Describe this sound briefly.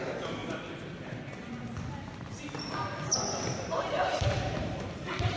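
Volleyballs being set by hand and dropping onto a hardwood gym floor: scattered slaps and thumps.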